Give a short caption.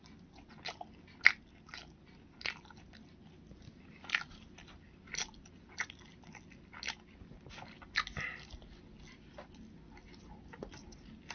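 Someone chewing crisp food close to the microphone.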